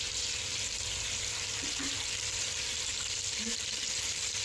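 Banana halves sizzling steadily as they fry in margarine in a pan, with a few light clicks of a wooden spatula against the pan, the clearest near the end.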